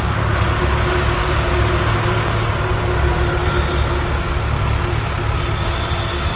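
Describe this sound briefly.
Mahindra tractor's diesel engine running steadily under load as it pulls a potato planter through the soil.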